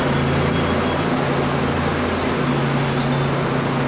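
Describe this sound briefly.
Steady mechanical rumble with a low, engine-like hum, loud throughout.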